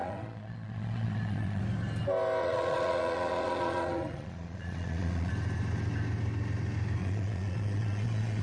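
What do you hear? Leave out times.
BNSF freight train's diesel locomotive multi-chime air horn sounding five blasts for a grade crossing: long, long, short, long, long. Underneath.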